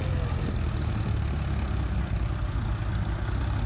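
Diesel tractor engine running steadily under heavy load, a low drone, as it drags a loaded scraper blade through sand with the rear wheels spinning. A second tractor's engine runs alongside.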